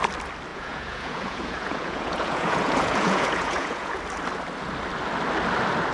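Waves washing and splashing against shoreline rocks, swelling louder twice.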